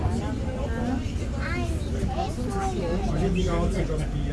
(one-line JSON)
{"title": "zürich 2 - zvv-fähre, ankunft hafen enge", "date": "2009-10-13 15:37:00", "description": "zvv-fähre, ankunft hafen enge", "latitude": "47.36", "longitude": "8.54", "altitude": "402", "timezone": "Europe/Zurich"}